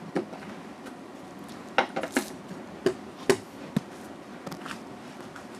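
A few short, sharp clicks and knocks over a faint steady hiss, with a cluster of them about two seconds in.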